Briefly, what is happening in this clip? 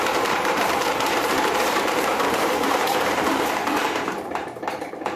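Electric desk fans running together with a loud, steady whir.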